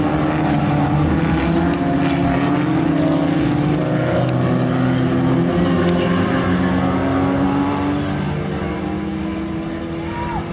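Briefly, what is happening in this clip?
Several Citroën 3CV race cars' small air-cooled flat-twin engines running hard together at different pitches, rising and falling as the cars accelerate and lift off.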